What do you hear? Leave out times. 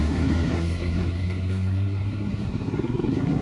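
Several fire-engine sirens sounding at once as a convoy of fire trucks passes: slow rising-and-falling wails, rapid yelps and a two-tone hi-lo alternation, over the rumble of the trucks' engines.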